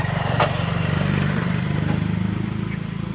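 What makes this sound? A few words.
engine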